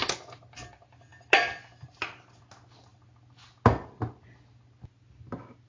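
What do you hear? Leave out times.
Kitchen utensils clinking and knocking: a stainless-steel measuring cup and a plastic measuring spoon tapping a ceramic mixing bowl and being set down on a stone countertop, about seven sharp knocks in all.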